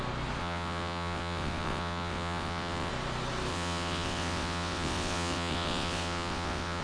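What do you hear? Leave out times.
Steady mechanical drone of a running engine or machine, an even low hum.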